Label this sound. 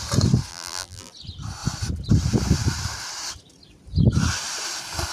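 trowel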